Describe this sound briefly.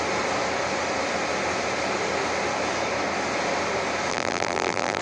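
Steady running noise of a metal-turning lathe and workshop machinery, an even rumble with a faint whine in it that holds unchanged throughout.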